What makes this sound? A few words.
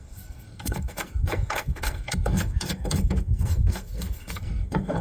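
valve fitting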